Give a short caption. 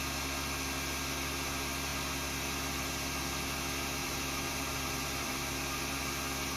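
Indexable shoulder-milling cutter on a CNC machining centre cutting hardened 1.2343 tool steel (43–46 HRC) at 830 rpm, a steady drone of spindle and cutting with the hiss of the air blast used in place of coolant.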